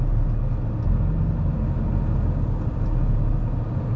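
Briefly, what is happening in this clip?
Tractor diesel engine running, heard from inside the closed cab.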